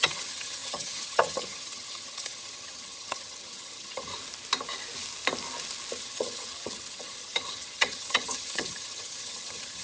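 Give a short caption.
Chopped garlic, onion and fresh ginger sizzling in oil in a nonstick pot.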